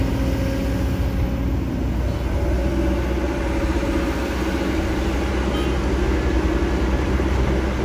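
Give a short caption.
Kobelco SK200 tracked excavator's diesel engine running steadily under load as the machine digs mud and swings its loaded bucket over a dump truck.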